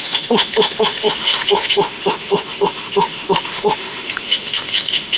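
An animal calling: a run of about a dozen short, evenly spaced pitched notes, roughly four a second, each dropping slightly in pitch. The notes start about half a second in and stop shortly after the midpoint, with faint high chirps behind.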